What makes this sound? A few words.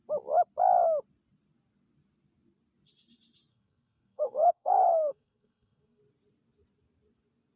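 dove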